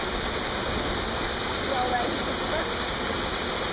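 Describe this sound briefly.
Steady, unbroken rush of water pouring into a pool.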